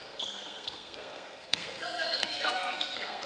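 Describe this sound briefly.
Futsal play in a gymnasium: indoor shoes squeaking on the wooden floor in many short, high chirps, and the ball being kicked with sharp knocks.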